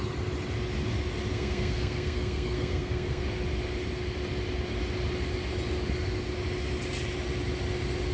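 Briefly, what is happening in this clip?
An engine running steadily with a constant hum at one pitch, over a low rumble of wind on the microphone.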